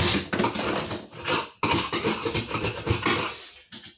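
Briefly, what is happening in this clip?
A metal scraper blade scraping dried Great Stuff expanding spray foam off a plywood floor. It makes an irregular run of short scrapes as the cured foam blobs pop off the surface.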